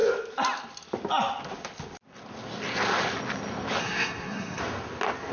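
Brief voice sounds from a person, then a steady background hiss with a single sharp click about five seconds in.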